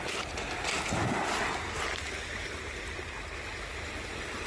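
Sea water washing steadily, with a few light clicks in the first two seconds.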